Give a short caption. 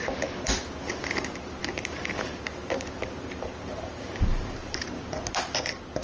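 Spiral lock clip being worked around into the wrist-pin bore groove of a piston with a small pick: irregular small metallic clicks and scratches.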